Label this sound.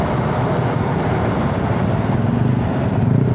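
truck engine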